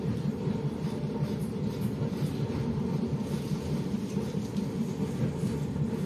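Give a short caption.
LiAZ-677M city bus's ZIL V8 petrol engine running, a steady low rumble heard from inside the cabin.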